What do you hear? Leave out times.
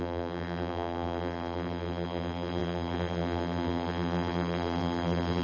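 PATH PA5 subway train arriving at an underground platform from the tunnel. Its wheels rumble on the rails, growing a little louder as it pulls in alongside, with thin steady high-pitched tones above the rumble.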